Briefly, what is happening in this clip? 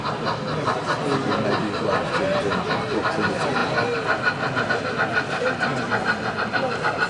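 OO gauge model train running along the layout with a steady fast rattle, over the indistinct chatter of an exhibition-hall crowd.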